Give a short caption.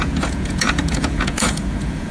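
Scattered clicks and taps as the power button of an HP LaserJet Pro 400 MFP M425 laser printer is pressed, with no motor or fan starting up in reply: the printer has no power. A low steady hum runs underneath.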